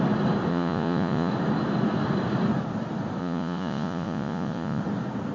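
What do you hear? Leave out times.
Cabin noise of an E5 series Shinkansen at speed: a steady rushing rumble with a faint high whine.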